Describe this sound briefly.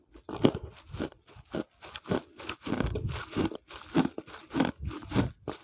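Crunchy food being bitten and chewed right at a clip-on lapel microphone: dense, sharp, crackling crunches one after another.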